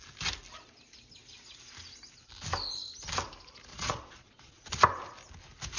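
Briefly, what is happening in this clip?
Chef's knife cutting white cabbage on a plastic cutting board.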